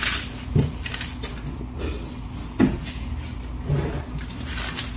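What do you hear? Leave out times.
Pressed powder blocks crushed and crumbled by hand, giving soft, uneven crunches mixed with sharp little crackles and a few dull thuds.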